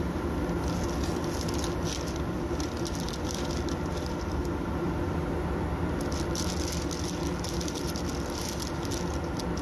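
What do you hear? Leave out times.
Automotive paint spray gun hissing in repeated short passes as clearcoat is sprayed over a spot repair, over a steady low hum of machinery.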